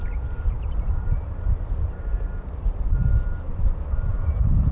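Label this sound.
beeping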